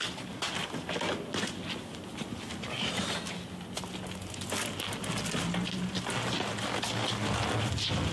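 Footsteps on hard pavement, sharp steps about two a second at first, then scattered irregular clicks and knocks.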